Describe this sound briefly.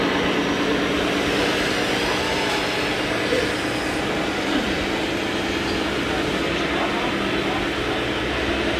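Radio-controlled model wheel loader working, its drive and hydraulic motors humming steadily.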